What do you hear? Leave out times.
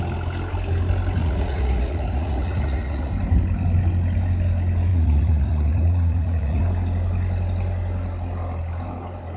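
Wolf WL780 compact wheel loader's four-cylinder XiChai diesel running steadily.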